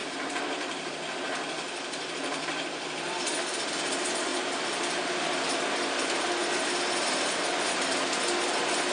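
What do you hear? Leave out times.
DC electric motor turning a chipper shredder rotor, run on 18 volts through a speed controller, with a steady mechanical hum.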